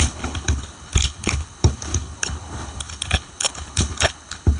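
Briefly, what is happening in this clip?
Irregular small plastic clicks and taps as the joints and panels of a Transformers Studio Series Jazz figure are folded and snapped from robot mode into its car mode, with soft handling knocks.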